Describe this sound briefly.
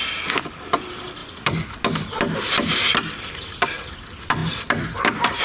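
STRYI woodcarving gouge struck repeatedly with a mallet, its edge cutting into a hard wooden board.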